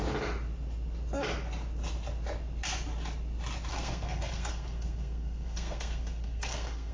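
Small plastic bag being handled and worked open: scattered crinkles and light clicks and taps, the sharpest about one and a half and three seconds in, over a steady low hum.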